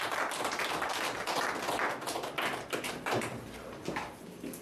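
Several people clapping their hands in quick, irregular claps that thin out and fade about four seconds in.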